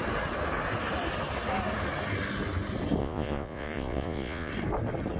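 Nissan Patrol SUVs with swapped Toyota UZ-series V8 engines driving hard under load, wheels churning through wet salt-flat mud, mixed with heavy wind buffeting on the microphone.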